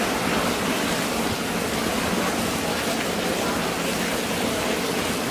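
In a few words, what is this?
rain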